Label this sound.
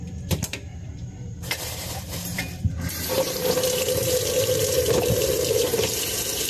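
water tap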